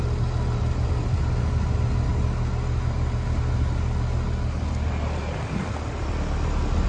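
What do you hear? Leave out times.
Tempstar N4H436GKP200 heat pump outdoor unit running in heat mode: the compressor's steady low hum under the rush of the condenser fan.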